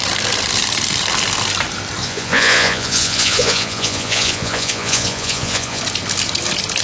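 Water running from a garden hose and splashing on the ground as someone rinses out his mouth, with a brief louder gush about two and a half seconds in.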